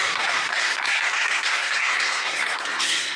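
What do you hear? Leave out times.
Audience applauding.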